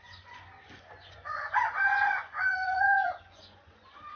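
A rooster crowing once, starting about one and a half seconds in and lasting about two seconds, in a stepped call that holds level and then drops.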